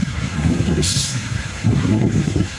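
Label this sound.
motor vehicle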